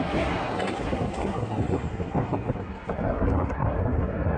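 Gusty wind buffeting the microphone, an uneven low rumble that rises and falls.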